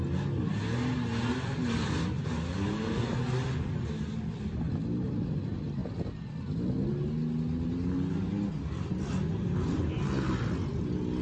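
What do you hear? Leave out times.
Several demolition derby cars' engines revving up and down at once as the cars back up and ram each other. Now and then a short crash of metal on metal cuts in.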